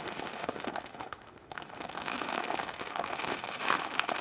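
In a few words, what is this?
plastic bag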